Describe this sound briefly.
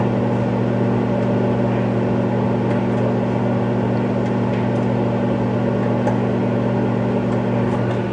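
GE Profile over-the-range microwave oven running.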